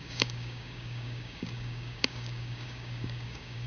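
A few sparse, sharp computer mouse clicks over a steady low hum.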